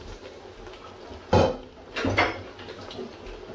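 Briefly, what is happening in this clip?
Metal cookware being handled while boiled spaghetti is drained.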